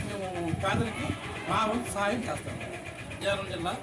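A man speaking in Telugu over a steady background noise.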